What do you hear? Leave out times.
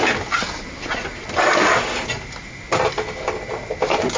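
Clicks, knocks and brief scraping from handling a computer case and its hard drive.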